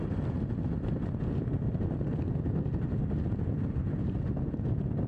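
Motorcycle running steadily at road speed, its engine mixed with a constant rush of wind on the microphone.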